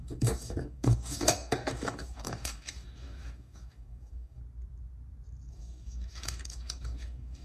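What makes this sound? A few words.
scissors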